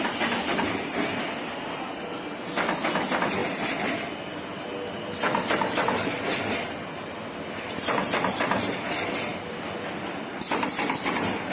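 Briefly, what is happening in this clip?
Automatic corrugated-box partition assembly machine running: a steady mechanical din.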